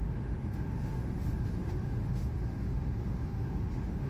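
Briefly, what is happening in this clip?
Steady cabin noise of a Boeing airliner on descent: a low rumble of jet engines and rushing air, with a faint steady whine.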